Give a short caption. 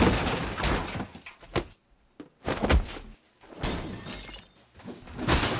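Stack of cardboard parcels thrown down, landing with a loud thud and clatter. Several more bouts of knocking, scraping and rustling of cardboard boxes follow, with short quiet gaps between them.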